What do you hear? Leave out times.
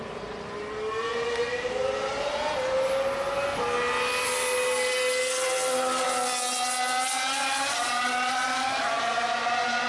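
Formula One cars running past on track. The engine note climbs and drops back in steps through the gear changes.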